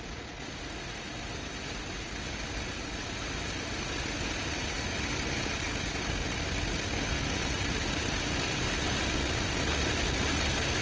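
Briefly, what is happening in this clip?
Motorcycle on the move.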